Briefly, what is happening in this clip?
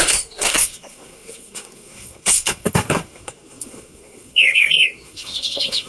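Pneumatic nail gun firing brads into pine boards.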